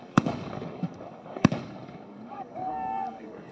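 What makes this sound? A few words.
musket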